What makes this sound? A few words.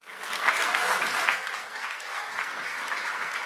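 applause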